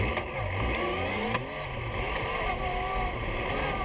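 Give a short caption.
Yamaha YXZ1000R UTV's three-cylinder engine running under load while driving, its pitch rising and falling with the throttle.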